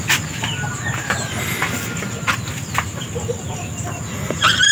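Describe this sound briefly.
Broody speckled hen on her nest squawking and clucking as a hand reaches under her for the eggs.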